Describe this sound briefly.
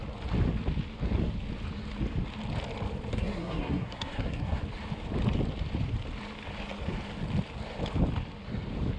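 Wind buffeting the microphone of a camera riding along on a mountain bike, with rough rumble and jolts from the tyres on a dusty dirt road.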